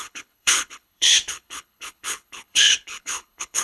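A man sounding out a drum beat with his mouth: quick, hissy percussive mouth sounds, about fourteen irregular strokes, imitating the drummer's steady pattern.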